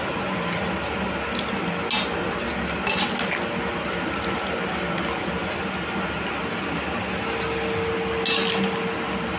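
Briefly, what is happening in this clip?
Scattered clinks and knocks of steel utensils (a strainer spoon against steel pots and a plate) while boiled noodles are handled and rinsed, over a steady faint background hiss.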